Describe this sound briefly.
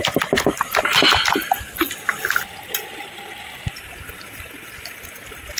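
A hand squelching and slapping through thick gram-flour (besan) batter in a steel bowl.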